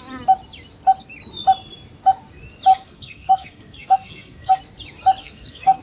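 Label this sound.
barbet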